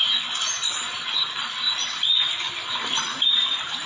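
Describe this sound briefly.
Small birds chirping and twittering, many short repeated calls.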